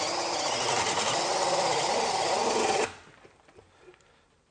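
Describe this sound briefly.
FLEX 24V hammer drill driver in turbo mode, speed two, boring a 2 9/16 inch self-feed bit through pressure-treated lumber.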